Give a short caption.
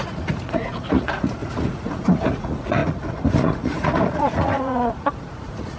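Goats bleating several times.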